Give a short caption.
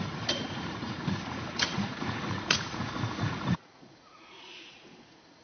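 Sharp knocks of a machete chopping branches, about five strikes, over a loud low rumble.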